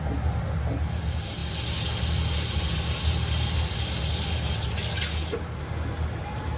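Steady hiss of running water that starts about a second in and cuts off sharply near the end, over a constant low hum.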